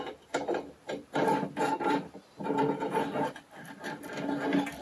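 Wrench turning steel nuts on the through-bolts of a homemade crankcase splitting plate, a run of short metallic scraping strokes, unevenly spaced. The nuts are being tightened to force the Lycoming O-360 crankcase halves apart.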